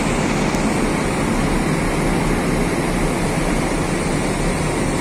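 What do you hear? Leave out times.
Steady noise of a Scania K360IB coach pulling away across a dusty dirt lot: engine running and tyres on loose gravel, at an even level throughout.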